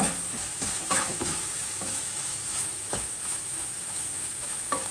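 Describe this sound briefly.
Wooden spatula stirring and scraping sliced onions and ground spices frying in oil in a non-stick pan, over a steady sizzle, with a few short scrapes and knocks against the pan. The spice powders are being fried until their raw smell goes.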